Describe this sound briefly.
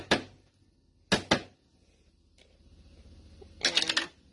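Sealed glass pasta-sauce jar being knocked around its metal lid to break the vacuum so it will open.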